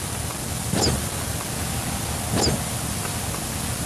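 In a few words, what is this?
clicks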